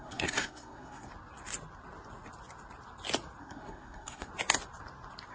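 A kitten biting and chewing a piece of raw cucumber: faint, sharp crunches every second or so over a steady hiss.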